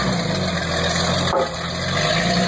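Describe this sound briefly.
Lifted Jeep Cherokee XJ's engine working at low speed, its revs rising and falling again and again as it crawls over a pile of concrete culvert pipes. A few sharp knocks come from the tires and chassis on the pipes.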